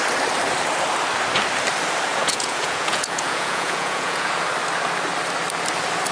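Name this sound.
creek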